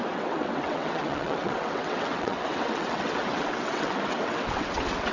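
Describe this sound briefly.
Virgin River water rushing through the narrow canyon: a steady wash of flowing water, broken by a few short sharp knocks.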